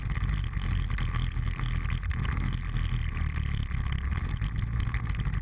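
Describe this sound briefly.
ATV engine running under way on a rough dirt trail, loud and close, steady throughout with small rises and falls as the throttle changes.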